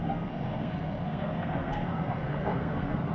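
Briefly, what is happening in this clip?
Steady urban background rumble, such as city traffic and building machinery, picked up by a nest camera's microphone on a high-rise ledge.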